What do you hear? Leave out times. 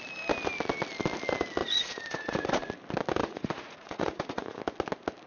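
A dense barrage of fireworks going off: rapid bangs, cracks and crackling without pause.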